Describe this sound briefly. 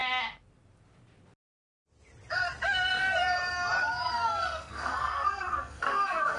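A rooster crowing, with a dog beside it howling along, head raised, in long calls whose pitch arches up and down.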